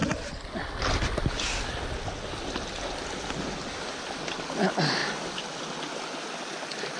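Small mountain stream running and trickling over rocks in a steady rush. A burst of knocks and rustling comes near the start, and a short louder sound about four and a half seconds in.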